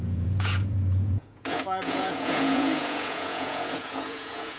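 Cordless drill whirring with a steady low hum that cuts off about one and a half seconds in. Then, from about two seconds in, the drill bores through a fiberglass patch on a steel mower deck with a loud, hissy grinding.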